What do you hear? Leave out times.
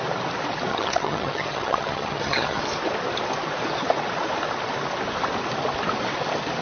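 Steady rush of flowing water, with a few small clicks and smacks from chewing soft fruit.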